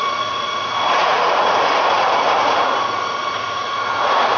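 Steady machinery hum from a large berthed car ferry, a constant drone with several fixed tones, overlaid by a louder rushing noise that swells about a second in and again briefly near the end.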